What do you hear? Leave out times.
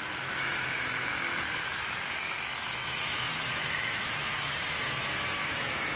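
Electric paint polisher with a foam pad running steadily against car paintwork during paint correction, its motor giving a continuous whine whose pitch wavers slightly.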